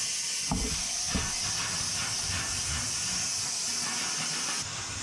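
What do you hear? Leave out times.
Compressed air at 100 PSI hissing steadily from a homemade blow-gun nozzle, blasting dust out of a gas water heater.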